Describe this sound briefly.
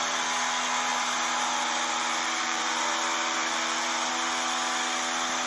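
A handheld power cutting tool running steadily with a high whine as it cuts the opening for a sunroof in a car's metal roof panel, heard played back from a phone video.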